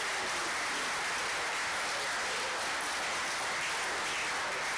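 Audience applauding: a steady, dense stretch of clapping that keeps up at an even level throughout.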